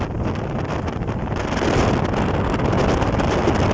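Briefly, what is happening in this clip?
A vehicle driving on a mountain road.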